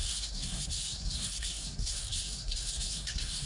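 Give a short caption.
Steel santoku blade stroked back and forth on a Naniwa 3000-grit whetstone: a quiet, rhythmic scraping rub of repeated strokes.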